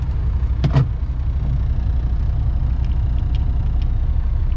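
Western Star semi truck's diesel engine idling, a steady low rumble heard inside the cab, with one sharp knock about a second in and a few faint ticks later.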